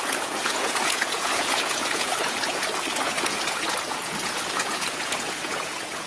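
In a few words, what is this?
koi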